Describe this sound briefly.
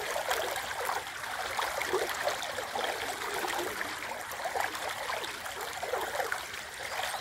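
Shallow river babbling over a riffle, a steady gurgling rush of water with many small splashes.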